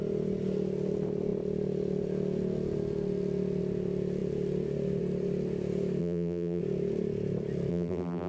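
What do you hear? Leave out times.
Small motorcycle engine running while riding, heard from the saddle.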